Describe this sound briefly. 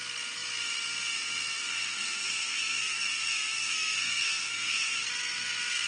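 Small electric pedicure tool running on the foot.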